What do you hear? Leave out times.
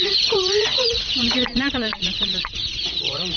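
Baby chicks peeping.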